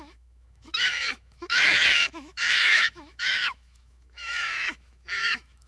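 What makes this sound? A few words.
animal call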